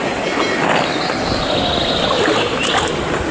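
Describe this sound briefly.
Shallow stream water running and trickling over rocks, with a few brief knocks.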